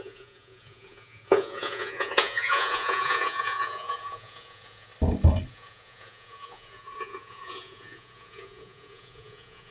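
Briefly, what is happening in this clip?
Chicken breast pieces sizzling in smoking-hot olive oil in an aluminium pressure cooker as they are laid in to sear.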